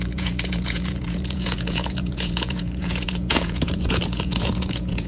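Plastic wrapper of a Topps soccer card pack being torn open and crinkled by hand: a dense run of crackling rustles, with the loudest rip about two-thirds of the way in. A steady low air-conditioner hum runs underneath.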